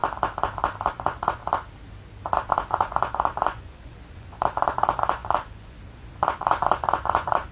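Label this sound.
squirrel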